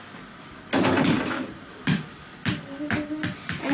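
A mini basketball bouncing on the floor mixed with quick footsteps during a dribble-and-step move toward the hoop: a scuffling burst about a second in, then several sharp knocks roughly half a second apart.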